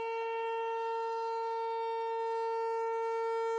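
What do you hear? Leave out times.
American Signal T-128 rotating outdoor warning siren sounding a steady single-tone alert signal for a tornado drill. The pitch holds level while the loudness slowly swells and fades as the horn turns toward and away.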